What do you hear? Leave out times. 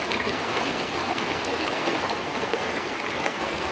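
Shallow, rocky river running over stones: a steady rush of flowing water.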